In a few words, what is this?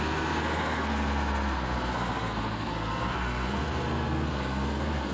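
forklift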